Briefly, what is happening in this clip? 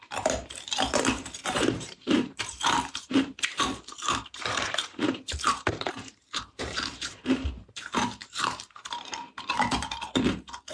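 Ice cubes being bitten and chewed, a rapid run of sharp crunches.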